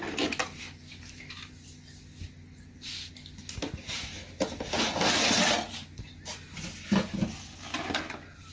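Cardboard packaging being handled: scattered knocks and clicks, with a longer rustle of cardboard about four to five seconds in.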